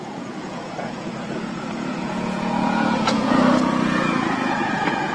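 A motor vehicle's engine passing by, growing louder to a peak a little past halfway and then easing off.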